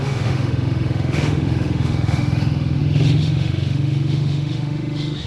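A vehicle engine running steadily, then dropping away near the end.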